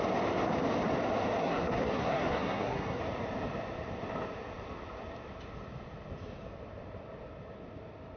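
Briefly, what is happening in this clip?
Freight train passing: a JR Freight EF210 electric locomotive hauling new Sagami Railway 21000-series electric cars.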